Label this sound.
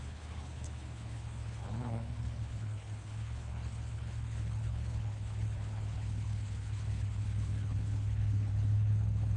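traffic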